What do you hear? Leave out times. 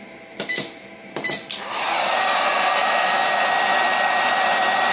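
A few clicks, two with short beeps.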